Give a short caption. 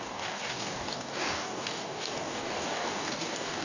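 Mountainboard wheels rolling fast over grass and crusted snow patches.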